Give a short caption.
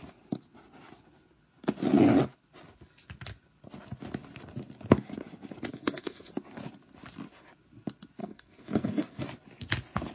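A large cardboard shipping box being opened by hand: packing tape tearing and cardboard flaps scraping and rustling, in irregular rasps.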